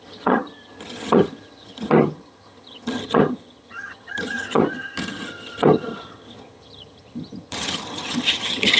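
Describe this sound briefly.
Kitchen knife coming down on a wooden cutting board in single strokes.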